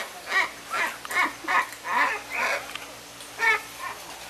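Macaws calling in a rapid series of short squawks, about two a second, with a brief pause about three seconds in.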